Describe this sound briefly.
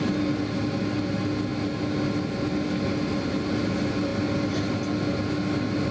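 Boeing 767 cabin noise during taxi, heard from inside the passenger cabin: a steady drone from the idling jet engines and cabin air, with a constant low hum and several fainter steady whines above it.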